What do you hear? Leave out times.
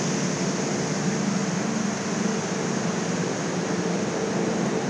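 Corn dryer machinery running: a loud, steady machine hum with a low drone and a higher tone over an even rushing noise.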